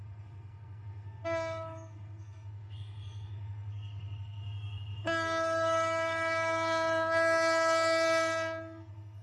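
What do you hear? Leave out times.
Bangladesh Railway diesel locomotive 2930 sounding its horn as it approaches: a short blast.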